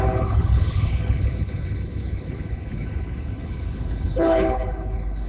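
Air horn of a GE AC44i diesel freight locomotive sounding two short blasts, one at the start and a louder one about four and a half seconds in, over a steady low rumble.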